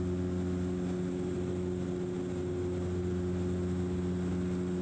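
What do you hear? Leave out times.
Cabin drone of a DHC-8 Q400's twin Pratt & Whitney PW150A turboprops and six-blade propellers in climb after takeoff: a steady low hum with a few higher tones above it.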